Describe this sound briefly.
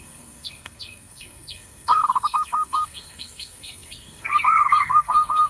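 Zebra doves (perkutut), a female and a male, calling back and forth: about six bursts of rapid, evenly repeated notes with pauses between, some opening with a short rising note. Fainter, higher chirping and a steady high hiss run behind them.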